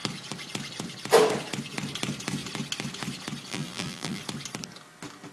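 Hand pump on a concrete air-entrainment pressure meter being stroked quickly to build up air pressure in the meter: a fast, even run of clicks, about five a second, with one louder knock about a second in. The clicking stops about four and a half seconds in.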